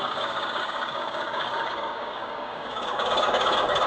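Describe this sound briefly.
Model Class 24 diesel locomotive's DCC sound decoder playing a Jamie Goodman recording of the Sulzer diesel engine through the model's small speaker, with the model wagons rattling over the track.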